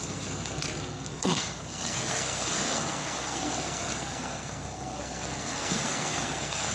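Sea water washing against the boats and wind on the microphone, with a faint low hum under it. A sharp knock comes about a second in.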